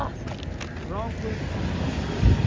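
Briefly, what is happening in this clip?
Wind rumbling on the microphone over a steady hiss of wind and surf.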